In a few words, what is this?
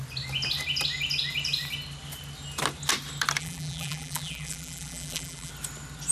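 door latch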